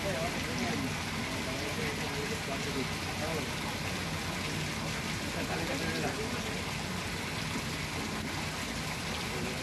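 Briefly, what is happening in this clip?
A steady stream of water pouring and splashing into a fish tank, churning its surface, with indistinct voices in the background.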